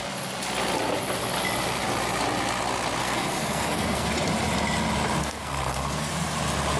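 Takeuchi compact track loader's diesel engine running steadily under load as the machine pushes against a tree with its raised bucket; the engine grows louder about halfway through.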